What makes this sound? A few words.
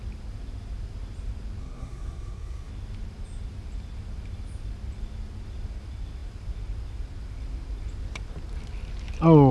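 outdoor ambience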